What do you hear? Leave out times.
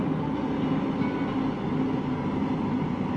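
JCB backhoe loader's diesel engine running steadily, a constant drone that holds one pitch.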